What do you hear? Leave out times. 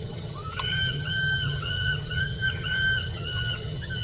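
Baby macaque crying.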